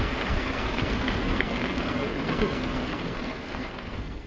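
Wind buffeting the microphone of a camera riding on a moving mountain bike, a steady rushing noise heaviest in the low end, fading out near the end.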